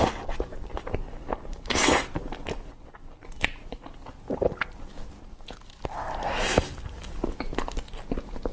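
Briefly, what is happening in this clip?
Close-miked ASMR eating of a soft, cream-layered crepe cake: wet bites, chewing and lip smacking, with many small sticky clicks from the mouth and a couple of louder squishy bites.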